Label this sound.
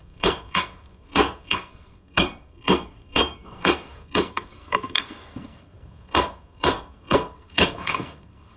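hammer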